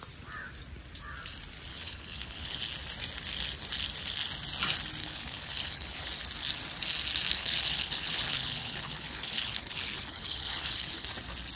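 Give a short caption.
Light rain falling on wet concrete and foliage.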